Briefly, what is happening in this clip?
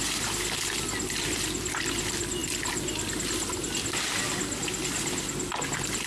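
Hands digging and squelching in wet mud, with a few short, sharp wet smacks scattered through, over a steady low background.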